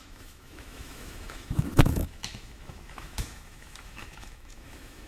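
A large bouquet of roses and palm leaves rustling softly as it is handled and its petals are stroked with fingernails, with light clicks and one louder bump a little over one and a half seconds in.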